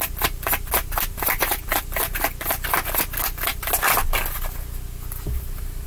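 Tarot deck being shuffled by hand, the cards snapping in a quick steady patter of about five clicks a second that stops about four seconds in.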